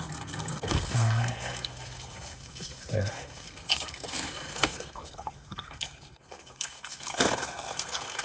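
Used engine oil trickling from the oil pan's drain hole into a plastic drain bucket, a steady liquid splatter. A few light clicks of hand work on the oil filter as it is loosened.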